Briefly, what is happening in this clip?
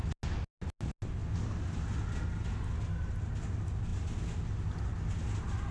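Loud, steady low rumble of ice-rink background noise.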